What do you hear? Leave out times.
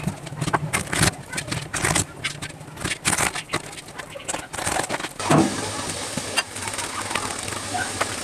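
Hands patting, stretching and folding oiled feteer meshaltet dough on a metal tray: a run of soft wet slaps and squelches.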